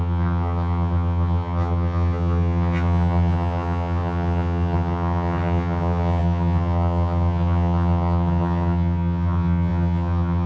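DAF truck's diesel engine and tyres heard from inside the cab while cruising at steady speed: a steady low rumble with a faint whine that drifts slowly in pitch.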